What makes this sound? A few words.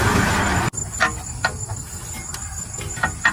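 hand tools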